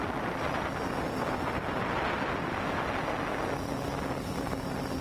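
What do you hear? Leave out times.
Electric motors and propellers of an FPV drone, heard from its onboard camera, with wind rushing over the microphone.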